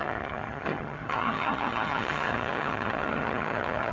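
A motor vehicle's engine running, with a thump about a second in.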